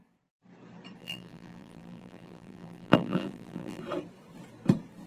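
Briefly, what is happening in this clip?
A plate clinking and knocking against a wooden tabletop as it is set down and shifted: a few sharp knocks.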